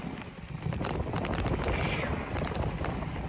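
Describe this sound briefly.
Mountain bike riding fast down a dirt singletrack: knobby tyres rolling over dirt and loose stones, with many short clicks and rattles from the bike and gravel, and wind rushing over the microphone.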